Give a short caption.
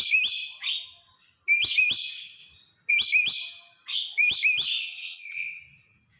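Parrots calling.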